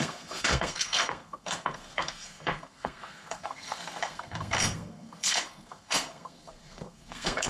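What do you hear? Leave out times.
Irregular metal clinks, clicks and knocks of hand tools and bicycle parts as a rear wheel is seated in the frame and its axle fastened.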